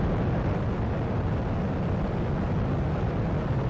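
Space Shuttle Endeavour's solid rocket boosters and main engines burning during liftoff: a steady, deep rumbling noise with no breaks.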